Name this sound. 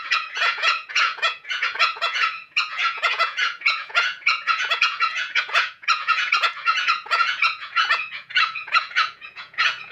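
junglefowl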